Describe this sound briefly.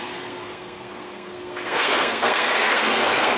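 Arc welding on a sheet-steel box.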